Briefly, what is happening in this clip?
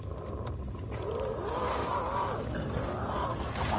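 1/10-scale RGT EX86100 V2 RC crawler driving through shallow muddy water, its electric motor and drivetrain whining under the wheel splashing.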